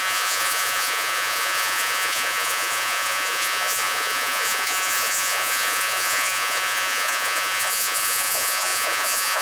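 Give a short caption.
A flat blade scraping and smoothing mortar over Kerdi-Band waterproofing membrane on a shower curb, with the membrane crinkling.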